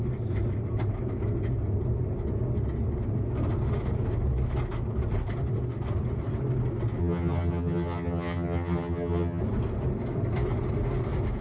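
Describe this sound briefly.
Ride-on miniature railway train under way: a steady, loud rumble of the coach running along the track behind its small locomotive, with faint clicks throughout.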